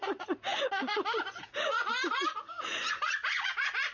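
People laughing in several bouts of giggles.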